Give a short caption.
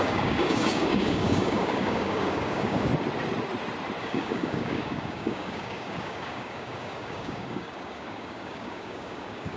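Thai diesel-hauled passenger train approaching and passing close by: a low rumble builds.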